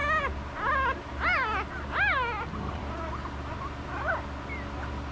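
Five-day-old puppy whimpering: four high, squeaky cries that rise and fall in quick succession, then a couple of fainter ones.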